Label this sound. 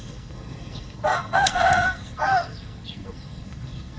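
rooster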